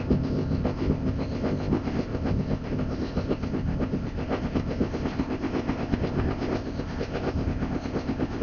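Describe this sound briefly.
Narrow-gauge Isle of Man Railway steam train running, heard from an open carriage window: a steady rumble with a continuous rapid rattle and clatter of the carriage wheels on the track.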